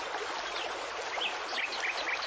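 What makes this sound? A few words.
bird song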